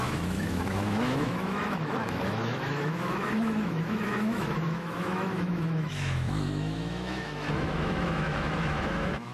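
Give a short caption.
Rally car engine revving hard, its pitch climbing and dropping again and again, with tyres skidding on loose dirt.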